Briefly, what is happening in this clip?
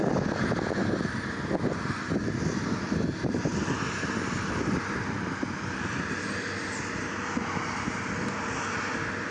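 Seismic vibrator trucks running with a steady engine drone, mixed with wind buffeting the microphone.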